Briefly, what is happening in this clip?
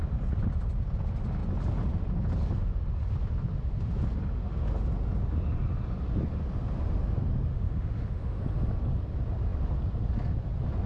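Wind buffeting the microphone: a steady, loud low rumble with a broad rushing hiss above it.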